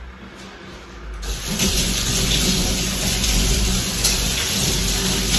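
Water running steadily from a kitchen tap into a sink, turned on about one and a half seconds in.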